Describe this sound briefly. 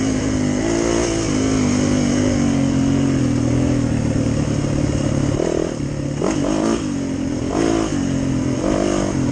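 Dirt bike engine running under constantly changing throttle, its pitch rising and falling as the bike is ridden along the trail.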